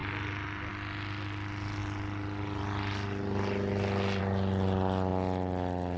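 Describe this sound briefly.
Taylorcraft Auster Mk.V light aircraft passing overhead, its Lycoming O-290-3 four-cylinder air-cooled engine and two-blade wooden propeller droning steadily.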